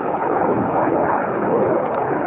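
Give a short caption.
Loud fighter jet engine noise: a high whine that wavers and glides in pitch over a dense rush.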